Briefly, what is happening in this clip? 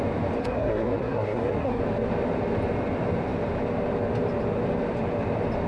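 Combine harvester running steadily while harvesting corn, heard from inside the cab: a constant drone of engine and threshing machinery with a steady hum.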